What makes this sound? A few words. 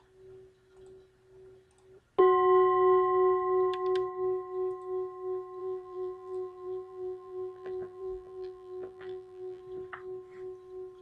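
singing bowl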